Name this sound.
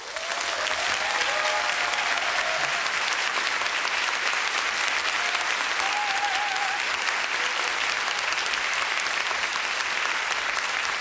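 applause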